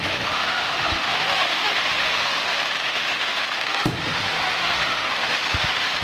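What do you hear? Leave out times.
Fireworks display: a steady dense crackling from ground fountains and aerial effects, with several sharp bangs from shell bursts spread through it.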